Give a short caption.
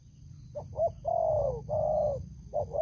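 Spotted doves cooing: short phrases of several coos, each note sliding down in pitch, repeated with brief pauses between phrases.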